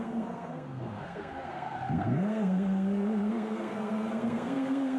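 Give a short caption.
Vehicle engine sounds revving up and down in pitch.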